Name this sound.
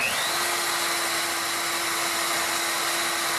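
polisher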